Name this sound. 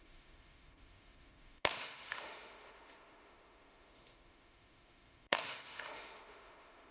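gunshot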